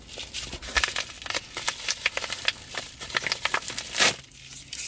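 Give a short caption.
Padded paper envelope crinkling and rustling as it is handled and opened, in irregular sharp crackly bursts with short pauses between.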